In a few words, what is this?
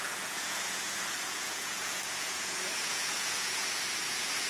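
fish splashing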